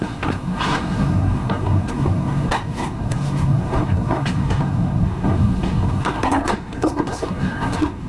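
A few scattered knocks and clatters of kitchen handling, with things being moved about and doors or drawers shut, over a steady low hum; the knocks bunch together near the end.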